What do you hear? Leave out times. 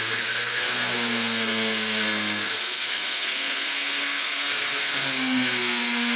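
Black+Decker angle grinder running continuously while its cutting disc cuts through a sheet of plexiglass (acrylic), giving a loud, steady grinding whine. The motor's pitch shifts up and down several times as the disc is worked along the cut.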